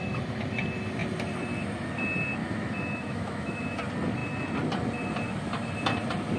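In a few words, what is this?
construction machinery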